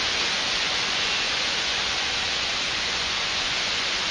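Storm wind rushing steadily through the leaves of tall trees.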